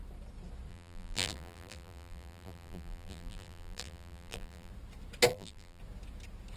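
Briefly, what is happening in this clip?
Scattered small metallic clicks and knocks of hand tools and parts being handled on a marine generator's engine.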